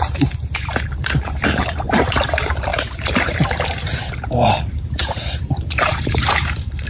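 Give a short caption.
Hands digging and scooping through wet mud and shallow water: irregular squelching, sloshing and splashing, broken by many sharp clicks, over a steady low rumble.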